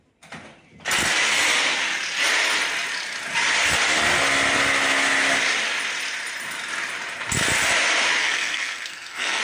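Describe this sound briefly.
A few light clicks and taps.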